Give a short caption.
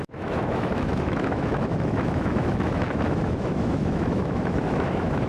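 Storm wind buffeting the microphone over the rush of breaking surf.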